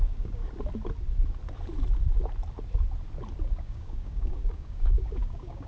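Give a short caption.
Wind rumbling on the microphone by a rocky lakeshore, with scattered small knocks and scuffs of boots stepping on the rocks.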